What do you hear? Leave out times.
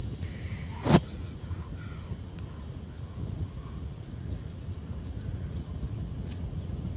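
Steady, high-pitched chorus of insects such as crickets or cicadas.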